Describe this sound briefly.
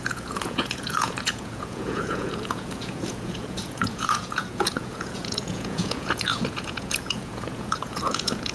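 Close-miked chewing and biting of rotisserie chicken: irregular wet mouth clicks and smacks throughout.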